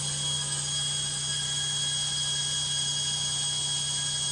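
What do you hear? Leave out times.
Logik front-loading washing machine on its spin cycle: a steady, high-pitched motor whine over a low hum, running evenly throughout.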